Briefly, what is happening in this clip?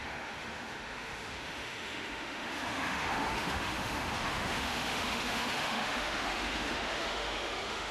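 Heavy rain and wind outside an open door at night: a steady, loud hiss.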